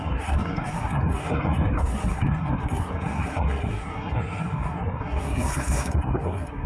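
Wind buffeting a phone microphone, an irregular low rumble, with a brief hiss about six seconds in.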